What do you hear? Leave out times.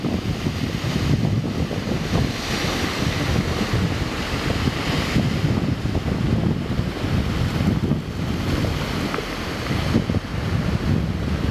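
Steady rushing noise of wind buffeting the microphone and sea water washing around the boat, gusting up and down.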